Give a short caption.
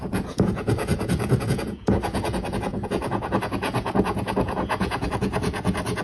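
A coin scraping the coating off a paper scratch-off lottery ticket in rapid short strokes, in three stretches broken by two brief pauses.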